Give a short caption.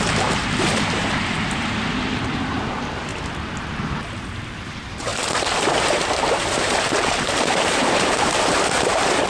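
Ducks bathing and splashing hard in a shallow pond, diving and beating the water with their wings, a dense choppy sloshing full of sharp splashes.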